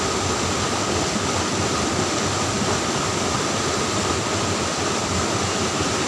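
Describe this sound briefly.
Steady rush of stream water flowing over rocks.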